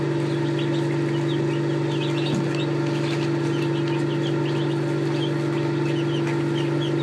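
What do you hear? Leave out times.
Day-old Red Ranger chicks peeping constantly in many short, high cheeps, over a steady low hum.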